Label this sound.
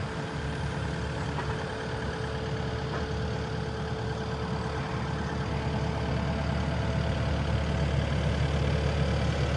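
excavator engine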